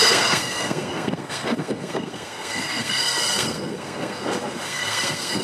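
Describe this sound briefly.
Wheels of E26 Cassiopeia passenger cars squealing as they roll through curved track: high-pitched squeals over the rumble of the wheels.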